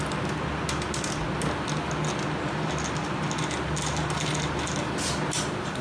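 Screwdriver driving a screw into the chrome fuel-tank console of a Harley-Davidson, making scattered light clicks and small metal scrapes, with one sharper click about five seconds in. A low steady hum runs underneath.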